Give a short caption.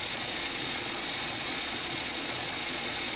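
Small metal lathe running steadily with a steady high whine while a twist drill bores a deep hole into a spinning brass bushing.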